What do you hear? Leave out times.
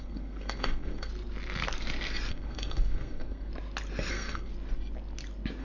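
A person chewing mouthfuls of oven-baked potato balls, with soft, uneven mouth and crunching noises.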